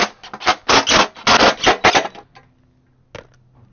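Cordless impact driver running in several short hammering bursts over about two and a half seconds, torquing down the screws that hold a roof rack's crossbar to its windscreen. A single click follows near the end.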